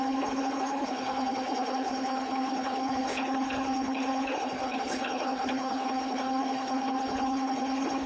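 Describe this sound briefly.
Small electric motor and gearbox of a remote-control 6x6 toy army truck whining steadily as it crawls over rough dirt, the pitch shifting slightly a few times, with runs of quick ticks.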